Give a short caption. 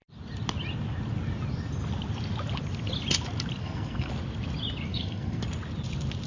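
Water trickling and sloshing at a lake's edge.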